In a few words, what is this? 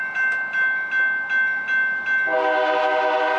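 train horn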